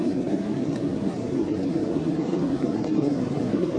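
Steady roar of violent wind and rain during a tornado outbreak, heard from inside a house through a window, with no separate gusts or impacts standing out.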